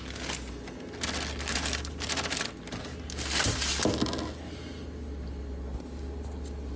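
Dry baking mix shaken from its cardboard box into a glass measuring cup with soft rustling, then two sharp knocks of the glass cup against the countertop about three and a half seconds in, and a lighter click near the end.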